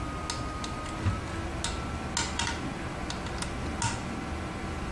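Light, irregular metal clicks of a hand tool working a loose bolt on the Printrbot Simple Metal's metal frame, about six in all, the loudest a little over two seconds in and about four seconds in.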